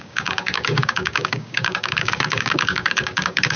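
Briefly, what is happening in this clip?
Typing on a Keychron K5 SE low-profile mechanical keyboard with Gateron low-profile 1.0 Brown tactile switches and PBT keycaps, a fast clatter of keystrokes with short pauses.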